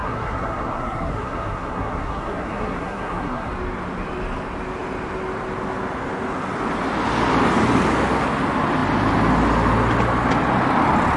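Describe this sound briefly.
City street traffic: cars driving past.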